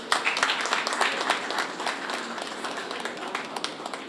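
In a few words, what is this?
applause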